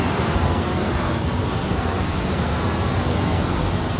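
Road traffic: cars driving past close by, a steady noise of engines and tyres on the road.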